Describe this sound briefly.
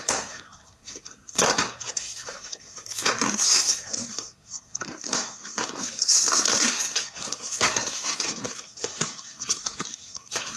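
Paperboard box of mac and cheese being torn open by hand.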